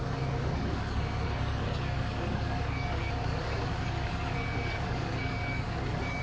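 Tadano GR300XL-1 rough-terrain crane's Cummins QSB5.9 turbo-diesel running with a heavy low drone, under a backup alarm beeping about once a second, with a short pause midway.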